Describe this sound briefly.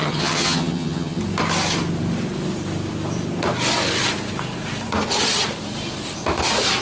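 Long wooden paddle scraping and stirring a thick, sticky wajit mixture of coconut and sugar in a large metal wok.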